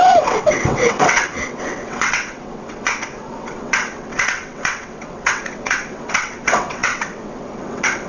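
A run of sharp clicks and light knocks, irregular at about two a second, over a steady low hum.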